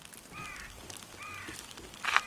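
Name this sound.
crow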